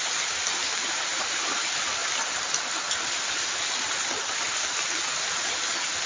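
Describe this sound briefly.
Steady hiss of heavy rain falling, with a few faint drop ticks.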